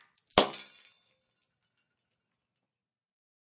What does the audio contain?
Lightbulb Break 2
A lightbulb being dropped and broken.